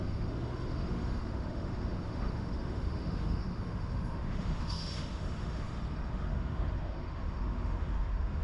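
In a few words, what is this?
streetcar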